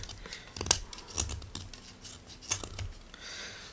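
Ganzo G7392-CF folding knife's 440C stainless blade carving shavings off a green wood branch: a series of short scraping cuts with small clicks, and a sharp click near the end.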